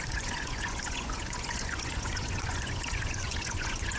berlin wall of sound - panke river next to s-bahn, pankow. submitted by j.dickens & f.bogdanowitz.
Berlin, Germany